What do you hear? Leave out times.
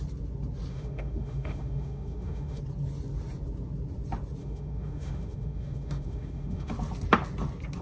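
Hands patting and rubbing dry batter flour onto a raw half chicken in a ceramic baking dish: faint soft patting and rustling, with scattered light ticks over a low steady hum.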